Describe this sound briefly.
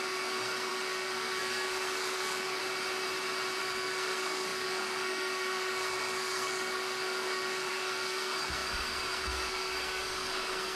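Shop vacuum running steadily with a steady whine, driving the air-powered Dremel VRT1 rotary tool as its cutoff wheel is held to a steel bar.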